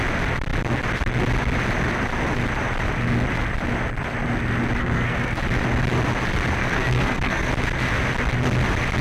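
Strong wind rushing and buffeting over the onboard camera's microphone on a Flyzone Calypso RC plane in flight, loud and unbroken, with a low steady hum underneath.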